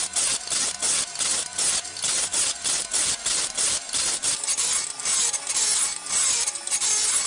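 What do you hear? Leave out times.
Motor-driven abrasive wheel grinding down the steel bed way of a homemade lathe.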